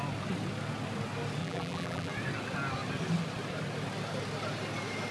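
Pickup trucks' engines running steadily at a drag strip starting line, a low even rumble with no revving, under the faint chatter of spectators.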